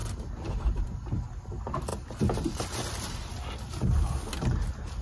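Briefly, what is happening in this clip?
Scattered clunks and knocks of a tow mirror and door hardware being handled and worked into place at a Chevy Silverado's door.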